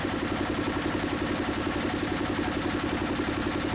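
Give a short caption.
Swan S-1130 single-cylinder diesel engine running steadily, with a fast, even chugging beat.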